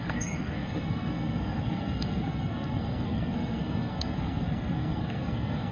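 Steady low outdoor rumble with no clear single source, and one faint short click about three and a half seconds in.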